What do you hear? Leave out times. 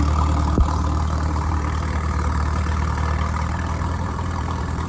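The engine of an old crawler loader-backhoe (bulldozer) runs steadily at low speed with a deep, even drone while the machine is being set into place.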